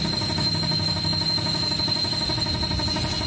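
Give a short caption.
Aerosol CVT cleaner hissing as it is sprayed into a scooter's clutch bell, over a steady machine drone with a high whine that cuts in and out.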